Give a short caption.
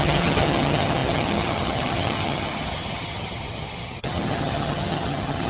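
Sea surf washing onto a beach, swelling and fading in long surges, with wind on the microphone.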